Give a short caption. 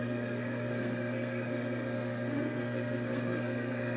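Steady hum of running machinery, several constant pitches held without change.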